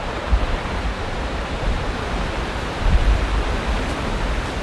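Steady rush of flowing water, with low bumps of footsteps and camera handling underneath.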